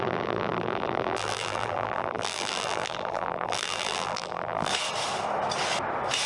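Backyard trampoline being jumped on, with repeated short hissy bursts from the springs and mat roughly once a second as the jumper bounces. A steady low hum carries through the first second and a half.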